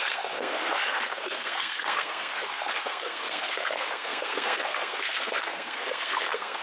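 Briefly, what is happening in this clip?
Swamp forest ambience: a steady high insect drone with bird chirps and a low rumble.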